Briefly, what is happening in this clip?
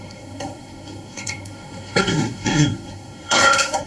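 Kitchen handling sounds.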